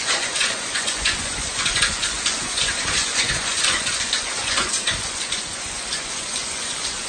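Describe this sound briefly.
Hail and heavy rain pelting the pavement and parked cars.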